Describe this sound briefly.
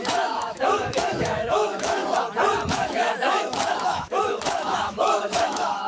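A large crowd of male Shia mourners calling out together during matam, with many sharp slaps of hands striking chests throughout.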